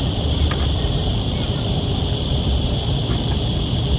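Steady high-pitched insect drone over a low wind rumble, with a few faint small clicks.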